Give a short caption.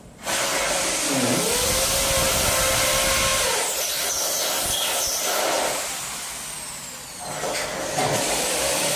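A power tool running under load: a loud steady whirring hiss with a motor tone that dips and rises.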